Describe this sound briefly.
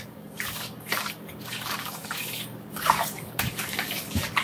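Spoon stirring potato salad in a large bowl: irregular wet squishing as mayonnaise is worked through chunks of boiled potato, with a few louder strokes.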